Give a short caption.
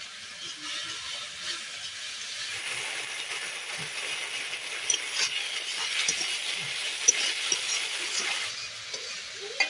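Loud sizzling and hissing as water meets the hot oil and fried spice paste in a metal wok, with a metal spatula stirring and scraping the pan.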